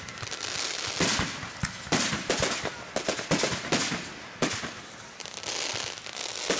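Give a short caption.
Aerial fireworks display: shells bursting in quick succession, bang after bang, over a continuous crackle.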